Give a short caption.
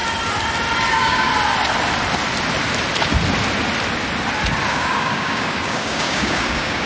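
Steady hiss of swimmers splashing in a race, mixed with the crowd noise of an indoor pool.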